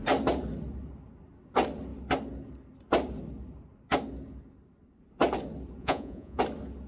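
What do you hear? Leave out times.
Hi-Point CF380 .380 pistol firing on an indoor range: about ten shots at an uneven pace, each with a short ringing tail.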